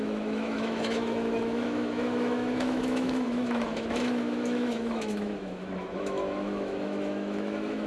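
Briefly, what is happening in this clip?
Mitsubishi Mirage (CJ4A) rally car's engine heard from inside the cabin at full stage pace, its revs climbing through each gear and dropping sharply at shifts and braking, several times over.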